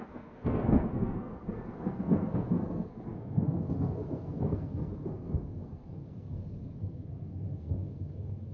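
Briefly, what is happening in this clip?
Thunder.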